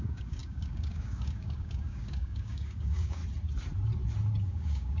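A car engine running nearby, a low steady rumble that grows a little louder about four seconds in and begins to rise in pitch at the very end as the vehicle speeds up.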